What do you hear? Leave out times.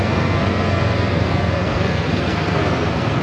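Honda CB500X motorcycle running steadily on the road, a low engine hum under a steady rush of wind noise.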